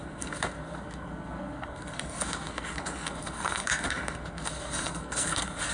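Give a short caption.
Paper banknotes and a clear vinyl binder pouch being handled.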